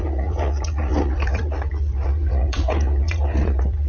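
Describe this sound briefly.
Crunching and chewing of nacho cheese Dorito tortilla chips dipped in cream cheese, with many sharp crunches throughout.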